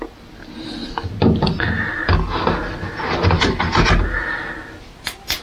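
Hands unpacking small accessories from a cardboard box with a foam tray: soft rustling with scattered light clicks and knocks, and a few sharper clicks near the end.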